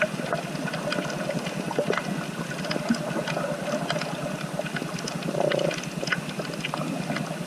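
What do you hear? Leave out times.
Underwater reef sound picked up by the camera: a dense, irregular crackle of sharp clicks from snapping shrimp over a steady low hum.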